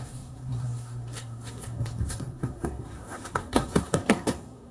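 Handling noise: a low steady hum, then a quick irregular run of light clicks and taps about halfway through, as the hard plastic ship parts and the phone are handled.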